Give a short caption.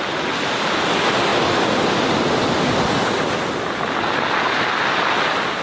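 Ocean surf.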